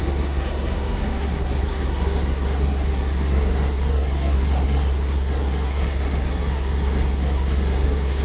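Narrow-gauge diesel locomotive running steadily just ahead, heard from the first coach as the train rolls along slowly: a deep, even engine hum that grows gradually louder.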